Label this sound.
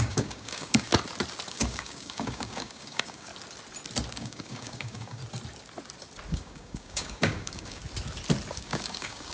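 ice axe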